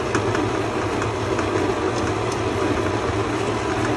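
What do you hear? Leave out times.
Kenwood stand mixer running steadily, its beater turning through a stiff mix of chocolate cake crumbs and buttercream.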